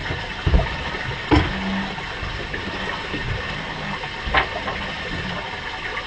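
Knocks and bumps of gear being handled at the stern of a fishing boat, three in all, the sharpest about one and a half seconds in, over a steady low noise.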